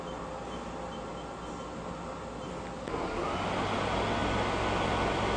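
Haas SL-30 CNC lathe humming steadily, then about three seconds in its spindle starts and the 10-inch three-jaw chuck spins up. The sound jumps to a louder whirring rush with a whine that rises briefly and then holds steady.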